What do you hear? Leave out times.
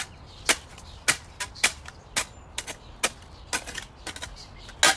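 Raindrops tapping on the microphone.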